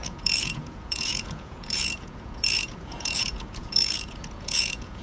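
Ratchet wrench on a socket driving an M20 taper tap by hand into hardened steel rod: the pawl clicks in a short burst on each back-swing of the handle, about every two-thirds of a second.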